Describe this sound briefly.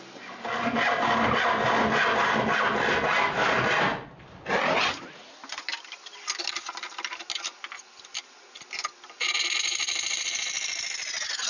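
Hand woodworking on softwood: a hand plane, or a similar hand tool, scraping along a board in separate strokes with pauses between them.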